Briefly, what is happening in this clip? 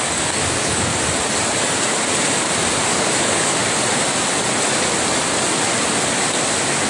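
Heavy rain pouring steadily onto wet paving and metal barricades, an even, unbroken hiss.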